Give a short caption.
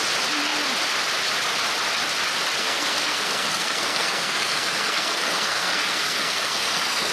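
A hailstorm: hail and heavy rain pelting down in a loud, steady hiss, with no let-up.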